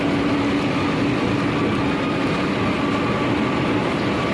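Wood pellet mill machinery running: electric motors and sawdust conveyors make a loud, steady mechanical din with a constant hum.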